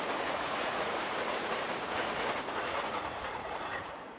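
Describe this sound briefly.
Union Pacific freight cars rolling past close by: a steady loud rush of steel wheels on rail, with scattered clicks as the wheels cross rail joints.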